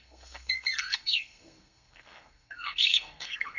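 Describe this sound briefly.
Budgerigars chattering and warbling: a fast, almost unbroken run of chirps, squawks and short whistles with brief pauses.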